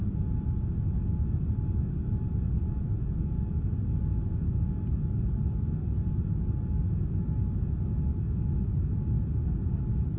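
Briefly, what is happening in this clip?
Boeing 787-9 Dreamliner cabin noise heard from a window seat: a steady, deep roar of the jet engines and airflow during the climb after take-off, with a faint steady tone sitting above it.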